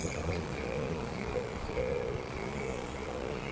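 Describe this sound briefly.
Woodland birds chirping and calling.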